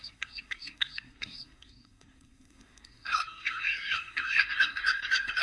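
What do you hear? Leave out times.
Black-backed gull (kelp gull) calling: long bouts of rapid, repeated notes, with short gaps between bouts and the last bout fainter.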